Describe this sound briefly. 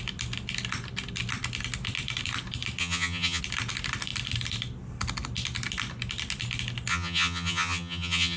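Typing test on a Singa RAT Unikorn 60% mechanical keyboard with vintage Cherry MX Black linear switches on an aluminium half plate and GMK keycaps.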